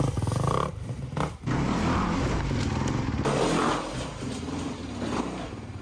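2022 Honda 250 motocross bike's four-stroke single-cylinder engine running and being revved, the pitch rising and falling with the throttle, with a brief drop in loudness about a second in.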